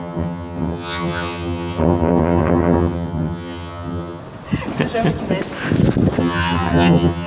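A person's voice talking, with a quick run of about five short sharp sounds a little over one and a half seconds in.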